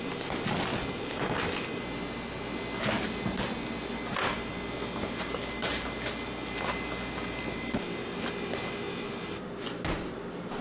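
Irregular knocks and taps of hands and tools on a work surface during bakery work, one every second or two, the loudest about four and a half seconds in, over a steady hum of kitchen machinery.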